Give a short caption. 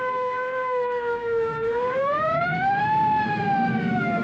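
Police siren wailing.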